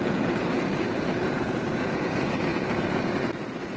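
Homemade tin-can vaporizing liquid-fuel burner running at full flame: a steady rushing roar of vaporized fuel burning, a little quieter near the end.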